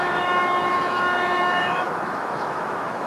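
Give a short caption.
Train horn sounding a series of blasts.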